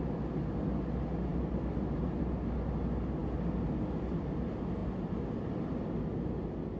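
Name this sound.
ship engine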